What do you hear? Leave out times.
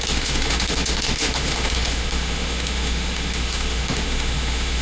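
Fast typing on a computer keyboard.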